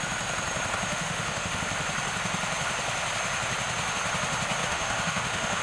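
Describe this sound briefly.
Chinook tandem-rotor heavy-lift helicopter idling on the ground with its rotors turning, as it is refuelled. A steady high turbine whine sits over a fast low pulsing from the rotors.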